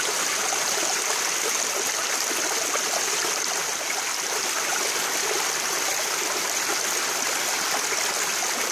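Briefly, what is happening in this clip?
Small rocky creek running and trickling over stones: a steady rush of water.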